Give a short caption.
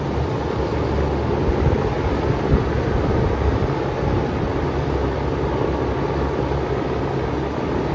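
2018 Bard 3-ton wall-hung heat pump running steadily in cooling mode, its compressor and outdoor fan giving a low hum under an even rush of air.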